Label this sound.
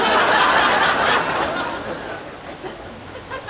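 audience laughter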